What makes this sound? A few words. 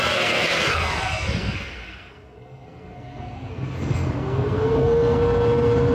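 dust collector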